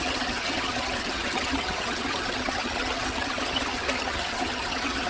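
Steady rushing tyre and road noise of a moving car, heard inside the cabin, with a faint steady engine hum underneath.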